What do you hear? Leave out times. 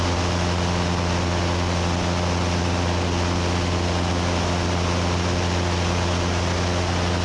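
Cessna 172's piston engine and propeller droning steadily in cruise flight: a constant low hum with several steady tones above it, unchanging throughout.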